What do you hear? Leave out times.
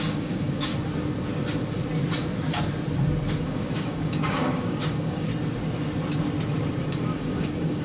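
Tower crane slewing with a suspended 14-ton precast concrete panel, its drive machinery humming steadily as heard from inside the operator's cab.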